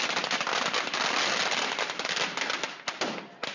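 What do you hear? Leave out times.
Strings of firecrackers going off in a rapid, continuous crackle of bangs.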